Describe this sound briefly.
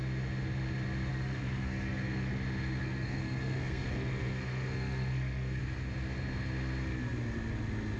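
Ramphos amphibious trike's engine and pusher propeller running on the water.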